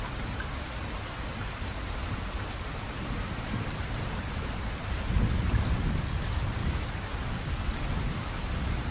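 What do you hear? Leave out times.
Steady rain falling.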